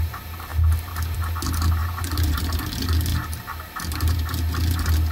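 Low background hum with faint, scattered clicks between narrated lines; no speech.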